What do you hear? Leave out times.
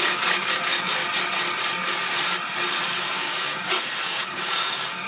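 Turning tool cutting into a large spinning wooden blank on a wood lathe: a steady rough scraping hiss as shavings are peeled off, broken by many brief pauses in the cut.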